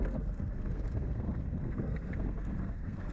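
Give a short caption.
Mountain bike descending a rocky dirt trail at speed: steady wind rush on the camera microphone over tyre noise, with frequent rattles and knocks as the bike runs over rocks.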